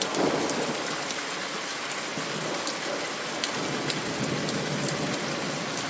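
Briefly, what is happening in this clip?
Steady rain-like hiss with scattered faint ticks, low in level.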